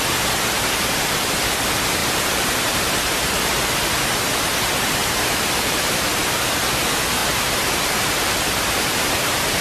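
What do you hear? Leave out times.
Loud, steady static hiss, even from low to high pitch and unchanging throughout, with no other sound standing out of it.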